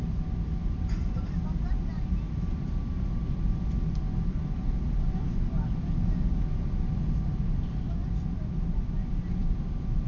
in the airplane - approaching tokio airport
inside an airplane landing, approaching tokio airport - an announcement
international sound scapes and social ambiences
23 July 2010, 13:00